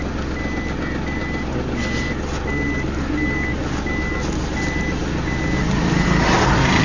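A vehicle's reversing alarm beeping at one steady pitch, about three beeps every two seconds, over a low engine hum. The beeping stops about six seconds in, and a swell of louder noise follows near the end.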